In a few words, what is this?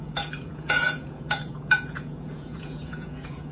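fork on plate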